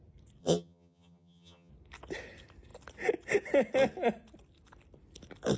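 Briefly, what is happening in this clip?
Piglet held close to the microphone making short snorts and grunts, mixed with a man's laughter.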